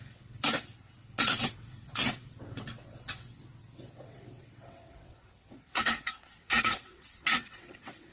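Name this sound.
striking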